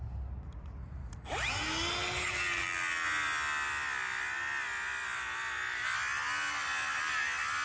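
Makita angle grinder spinning up about one and a half seconds in, then whining steadily as the disc cuts a thin woody stem off below ground level, its pitch wavering as the disc bites into the gritty soil.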